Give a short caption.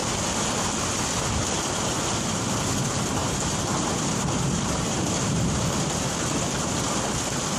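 Steady rain hissing throughout.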